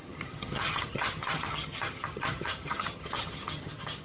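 Marker pen writing on a whiteboard: a quick run of short strokes, several each second.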